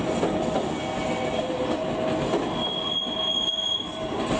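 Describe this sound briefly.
JR Kyushu 817 series electric train running past over the rails.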